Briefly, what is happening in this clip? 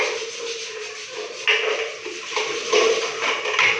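Hand scrubbing and scraping at a dirty plastic toilet cistern fill valve: irregular scratchy strokes with a few small knocks of tool on plastic.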